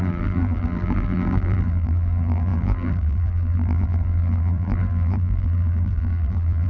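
Kawasaki 800 SX-R stand-up jet ski's two-stroke twin engine running at speed over rushing water spray, its pitch dipping briefly about three seconds in.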